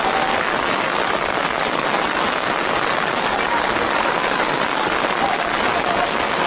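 Steady rain falling on wet paving and puddles, an even hiss with scattered drop patter.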